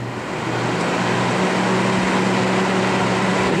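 NewAir G73 5000-watt electric shop heater cycling on under its thermostat: the fan spins up over about a second, then blows steadily with a low hum under the rush of air.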